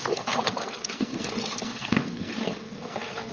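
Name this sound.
pouring water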